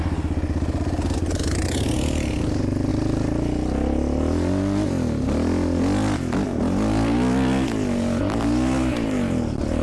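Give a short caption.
Yamaha Raptor 700R sport ATV's single-cylinder four-stroke engine running hard under way, its pitch rising and falling over and over as the throttle is worked and gears change.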